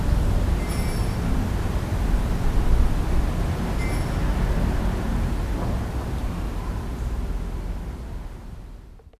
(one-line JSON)
{"title": "Arseniou, Corfu, Greece - Agia Antivouniotissa Square - Πλατεία Αγίας Αντιβουνιώτισσας", "date": "2019-04-16 11:48:00", "description": "The sound of a glass. Birds tweeting in the background.", "latitude": "39.63", "longitude": "19.92", "altitude": "16", "timezone": "Europe/Athens"}